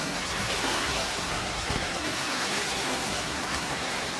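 Steady outdoor hiss of wind with small lake waves washing in, even throughout with no distinct events.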